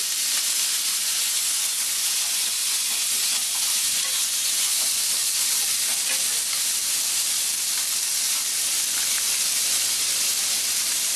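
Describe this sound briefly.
Cubed pork belly frying in a nonstick frying pan: a steady sizzle, with occasional light clicks as wooden chopsticks turn the pieces against the pan.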